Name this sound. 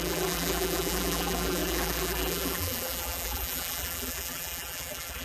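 sawmill engine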